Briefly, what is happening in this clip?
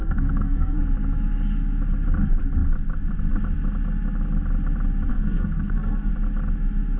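Hitachi EX22 mini excavator's diesel engine running steadily with its hydraulics working the splitter and boom. A whine in the engine note dips briefly in pitch several times as the hydraulics take load, with occasional short knocks over it.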